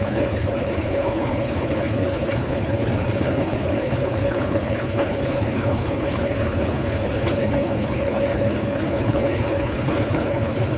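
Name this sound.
machinery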